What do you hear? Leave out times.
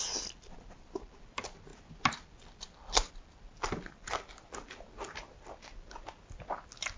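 Close-miked eating: crunching bites and wet chewing of fried chicken and rice, heard as irregular sharp clicks and smacks.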